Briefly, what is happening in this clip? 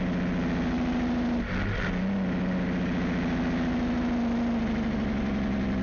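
Cummins N14 Plus diesel in a Kenworth T800 pulling through the gears of an Eaton 18-speed, heard inside the cab.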